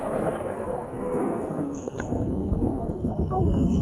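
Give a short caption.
Thunder.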